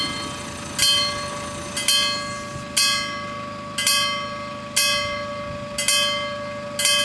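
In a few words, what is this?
crossing bell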